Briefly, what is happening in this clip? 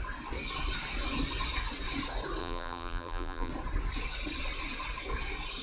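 Hot air rework station blowing a steady hiss over the logic board, heating it until the solder melts.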